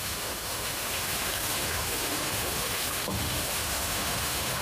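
Onion-and-tomato masala frying in a wok over a high gas flame, a steady sizzle as it is stirred with a wooden spoon. One soft knock about three seconds in.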